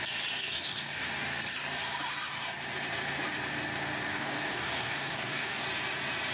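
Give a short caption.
Steady drone of the ThawRig's hot-water pressure washer and vacuum tank system running, with a steady high whine on top, while the ThawHead melts ice and the meltwater is sucked into the vacuum tank.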